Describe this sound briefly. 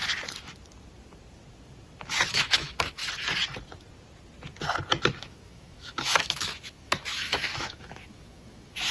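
Paper pages of a hardcover photobook being turned by hand.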